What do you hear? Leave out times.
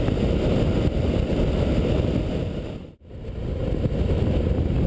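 Motorcycle engine accelerating.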